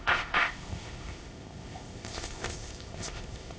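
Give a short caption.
Chalk writing on a blackboard.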